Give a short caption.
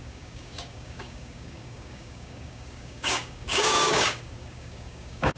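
Cordless drill driving a screw into a wooden board: a short blip.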